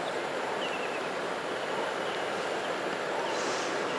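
Steady outdoor ambience: an even, soft hiss with a few faint bird chirps.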